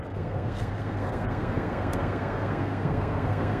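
Steady road and engine noise inside a moving SUV's cabin: a low hum under an even rushing sound.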